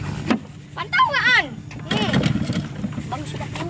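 Yamaha 8 hp Enduro two-stroke outboard motor running steadily on a test run after a new cooling-water pump impeller was fitted. A sharp click sounds about half a second in.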